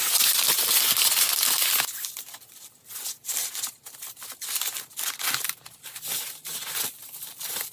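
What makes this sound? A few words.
wrapping paper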